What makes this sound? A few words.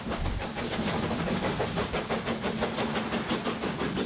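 steam train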